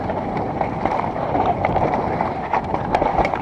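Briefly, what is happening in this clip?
Mountain bike descending a rocky dirt trail: a steady rush and rattle of tyres and frame over dirt and rock, with sharp knocks now and then as the bike hits bumps.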